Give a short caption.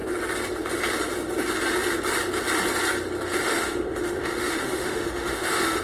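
Plastic bread bag crinkling and rustling as it is handled, in many small irregular crackles over a steady low hum.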